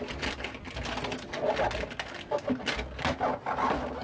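Crinkling and rustling of plastic blind-bag packets and a cardboard gift box being handled and opened, with many short irregular crackles.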